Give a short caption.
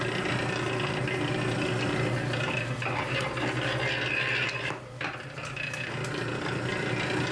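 Antique (1880s–1900) metal planer, belt-driven by an electric motor, running steadily while planing cast iron: a continuous metallic clatter and rattle of the reciprocating table and gearing over a steady hum.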